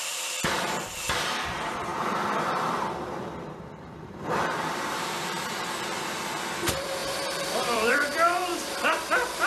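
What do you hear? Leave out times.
Small industrial micro burner firing while a handheld gas torch is held to it: a loud, steady rushing hiss with a whistling tone.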